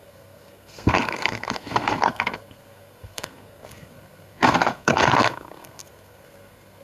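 Handling noise on the phone's microphone: fingers and small doll clothes rubbing and scraping close to it in two crackly bursts, one about half a second in and another about four and a half seconds in.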